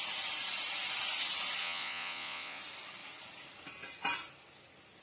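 Hot oil poured into a pot of chicken simmering in tomato and yogurt sauce, sizzling loudly as it hits and dying down over a few seconds. Two short knocks come about four seconds in.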